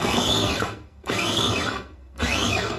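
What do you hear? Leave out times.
Electric push-top vegetable chopper pulsed in about six or seven short bursts, each motor whine rising and falling as the blades spin up and coast down. It is chopping beetroot and green chillies, and the short pulses keep the pieces coarse.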